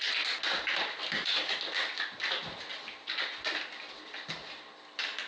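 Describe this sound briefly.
Rapid, irregular clicking and tapping, with a few dull thuds mixed in.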